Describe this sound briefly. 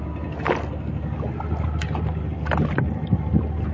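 A fishing boat's engine running steadily at low revs, with water moving along the hull and wind on the microphone.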